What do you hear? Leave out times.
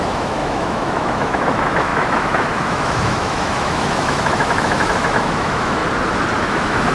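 Ship in a storm at sea: a steady, loud rush of wind and heavy waves.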